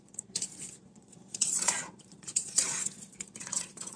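Metal tongs clinking and scraping against a saucepan as thin-sliced beef is lifted out of the sauce, in several short bouts. The loudest come about one and a half seconds in and again near three seconds.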